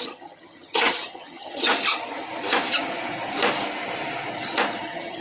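Kitchen knife dicing a green bell pepper on a plastic cutting board: about nine sharp knife taps against the board at an uneven pace, roughly one a second, some coming in quick pairs.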